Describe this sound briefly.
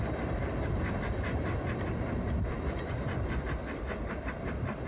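Isle of Man Railway Beyer Peacock 2-4-0T steam locomotive pulling away with its train of carriages. Its rhythmic clatter fades steadily as the train draws off into the distance.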